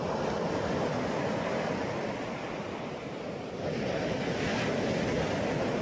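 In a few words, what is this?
rushing noise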